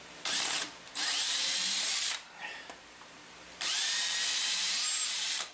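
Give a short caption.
Porter-Cable cordless drill/driver turning a screw in a sculpture's armature beneath the clay, run in three bursts.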